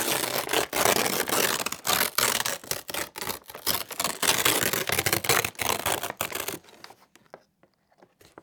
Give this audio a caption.
Sound effects > Objects / House appliances
A recording of paper packaging being ripped by hands. Recorded using Zoom F3. Rode NTG4. Dual Mono.